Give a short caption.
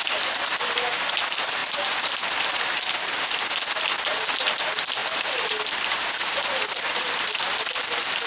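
Steady rain falling, with a dense mass of individual drops hitting close by over an even hiss.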